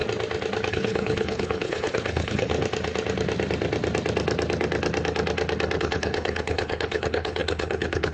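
Yanmar three-cylinder marine diesel engine running steadily with a fast, even firing beat.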